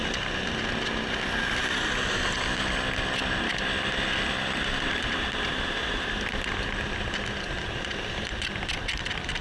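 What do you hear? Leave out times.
Scooter ride heard from the handlebars of a Honda scooter.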